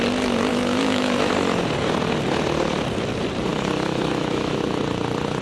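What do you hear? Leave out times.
Dirt bike engine running under throttle, its pitch rising and falling as the rider works the throttle, with wind rushing over the helmet-mounted microphone.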